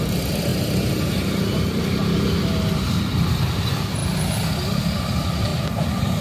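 Steady low rumble of road traffic with a wash of street noise.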